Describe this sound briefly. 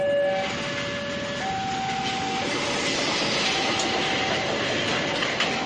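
Train cars rolling past at a railway level crossing, the wheels clattering steadily over the rails. Over it.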